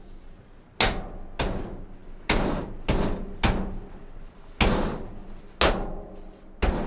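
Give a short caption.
Black steel stovepipe and elbow being fitted and knocked into place: a run of irregular sharp knocks and thuds, some with a brief metallic ring.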